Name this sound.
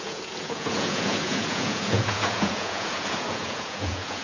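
duck; pouring liquid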